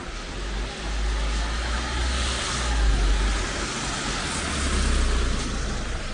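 Cars passing close by. The sound of engine and tyres swells twice, about two and a half seconds in and again about four and a half seconds in.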